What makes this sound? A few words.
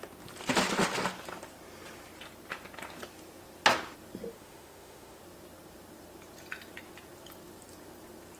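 bottle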